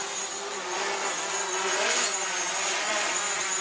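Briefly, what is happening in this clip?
Drone's propellers buzzing steadily, the pitch wavering slightly as it moves.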